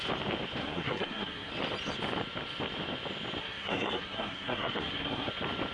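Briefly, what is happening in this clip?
John Deere 450C excavator's diesel engine and hydraulics working through a dig-and-dump cycle, with loose dirt clattering and thudding into a steel dump-truck bed.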